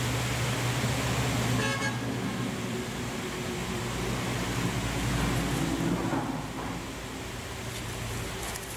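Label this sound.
motor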